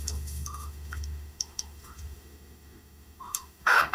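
Young flying squirrel making faint, scattered clicking sounds, then one short, louder burst of sound about four seconds in as a finger touches it.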